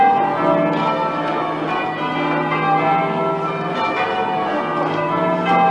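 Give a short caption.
Church tower bells being change-rung, struck one after another in an even, unbroken stream of overlapping tones.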